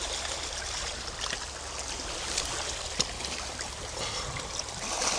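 Sea water washing and trickling among shore rocks, with a steady low rumble of light wind on the microphone. One faint tick about three seconds in.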